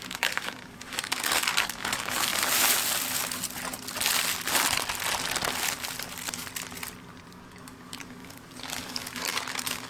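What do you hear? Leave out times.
Kitchen handling noise.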